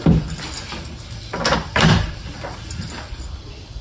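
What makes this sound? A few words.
door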